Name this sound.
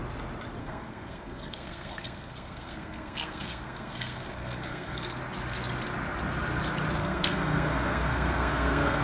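water tap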